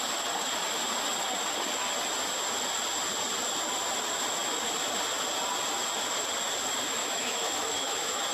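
Steady insect chorus: a thin, unbroken high whine over an even outdoor hiss, with no breaks or changes.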